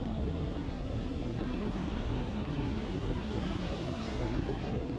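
Strong wind buffeting the microphone over the steady wash of breaking ocean surf.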